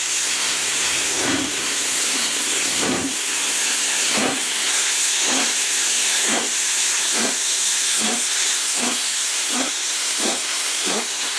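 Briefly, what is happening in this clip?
LMS Stanier 'Black 5' 4-6-0 steam locomotive No. 45407 starting away with its train, cylinder drain cocks open and hissing loudly.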